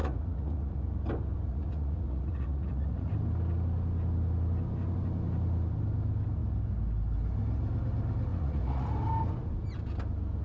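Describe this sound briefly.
1974 Chevy pickup's engine running at idle, a steady low rumble heard from inside the cab, swelling slightly now and then.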